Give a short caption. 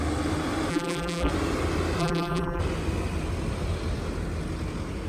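Diesel truck engine growing louder as a truck approaches.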